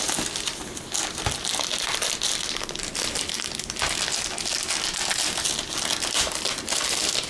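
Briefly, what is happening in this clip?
Soft crinkling and tearing of a thin plastic packaging sleeve as it is ripped open and slid off a rolled diamond-painting canvas.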